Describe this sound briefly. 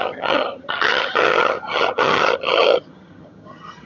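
A man breathing hard and fast during a heavy weightlifting set.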